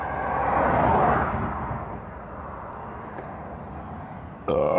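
Steady background noise that swells and fades about a second in. Near the end comes a short, loud, throaty vocal sound from the person filming.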